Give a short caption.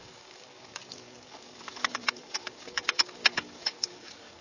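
Chicken Hawk hatchet, a carpenter hatchet modified with an undercut bit, carving a wooden spoon blank: a run of short cuts and paring strokes heard as quick clicks and scrapes of steel on wood.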